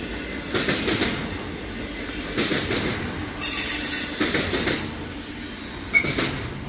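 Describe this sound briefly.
Norfolk Southern intermodal freight train passing close by: a steady rumble of cars with repeated clacks from the wheels.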